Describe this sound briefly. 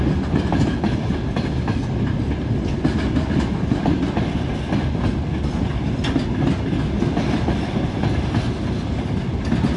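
Freight train's loaded container flat wagons rolling past: a steady rumble of wheels on rail, with frequent short clicks from the wheels over the track.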